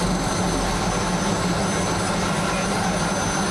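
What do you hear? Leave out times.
Turboprop engine and propeller of an Aerocomp 7 homebuilt aircraft running steadily during landing, a high turbine whine over a propeller hum.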